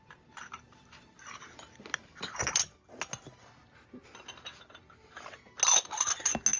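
Small plastic toy dishes being handled and set down: a string of light clicks and clinks, with the busiest, brightest clinking about five and a half seconds in. Just before the end a high voice starts, rising in pitch.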